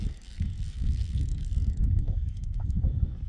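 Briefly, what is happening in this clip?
Spinning reel being cranked to retrieve a small fish.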